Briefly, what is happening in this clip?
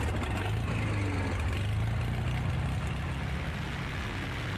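Light single-engine propeller plane heard from inside the cabin.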